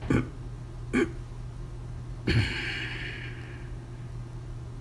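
Four soft computer clicks spaced roughly a second apart, the last followed by a breathy exhale lasting about a second, over a steady low hum.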